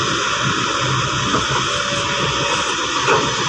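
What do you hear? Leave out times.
Kobelco crawler excavator's diesel engine and hydraulics running steadily with a strong hiss as it swings a loaded bucket of soil over a dump truck.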